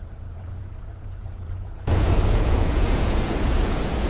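Low hum of a small boat's outboard motor. About two seconds in it gives way abruptly to a loud, steady rush of wind on the microphone and water spray as the boat runs at speed, with the motor droning underneath.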